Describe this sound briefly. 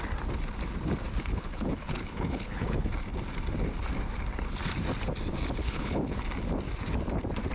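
Mountain bike descending a rough gravel and rock trail: tyres rolling over stones and the bike rattling with many small knocks, under steady wind noise on the camera's microphone.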